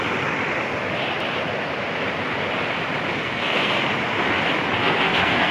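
Whitewater rushing over rocks in a stream below a waterfall, a steady rush of water.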